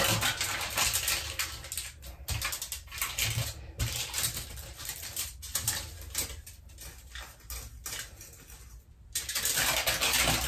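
Aluminium foil crinkling and index cards rustling as they are folded and pressed flat by hand, irregular and stop-start. It goes quieter for a couple of seconds late on, then picks up again.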